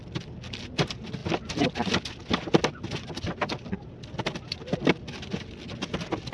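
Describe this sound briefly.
Kitchen knife cutting the tough rind off a large pineapple.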